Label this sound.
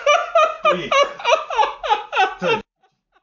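laughter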